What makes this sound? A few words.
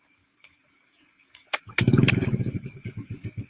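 engine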